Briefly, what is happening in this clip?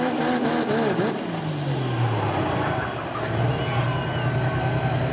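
A modified turbo-diesel pickup pulling a sled at full throttle.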